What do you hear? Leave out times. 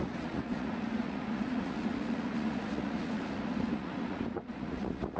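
JR Kyushu 883-series 'Sonic' electric train standing at the platform, its onboard equipment running with a steady hum.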